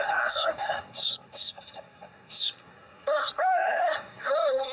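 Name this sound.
chicken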